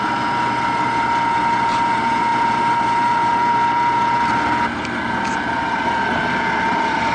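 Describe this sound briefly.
MBxd2 narrow-gauge diesel railcar running slowly and drawing steadily louder as it approaches and passes close by. A steady whine rides over the engine note.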